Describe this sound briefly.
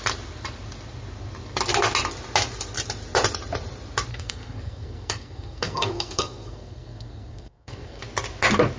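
A metal kitchen utensil clicking and tapping against a nonstick frying pan as bacon strips are lifted out and fresh strips laid in. The clicks come in scattered clusters of a few sharp taps each.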